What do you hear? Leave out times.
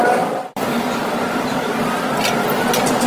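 Portable cassette gas stove burner running under a carbon steel pan: a steady rushing hiss.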